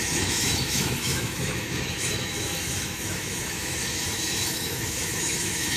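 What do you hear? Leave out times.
Loaded coal gondola cars rolling past at speed.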